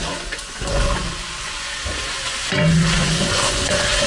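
Sliced carrots and onions sizzling in butter and oil in an enamelled cast-iron casserole, stirred with a wooden spoon. A few light knocks come near the start, and the sizzling and stirring get suddenly louder a little under three seconds in.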